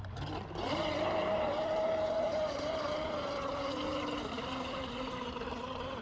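RC boat motor whining at speed: it throttles up about half a second in, holds a steady pitch that sags slightly, then cuts off suddenly near the end.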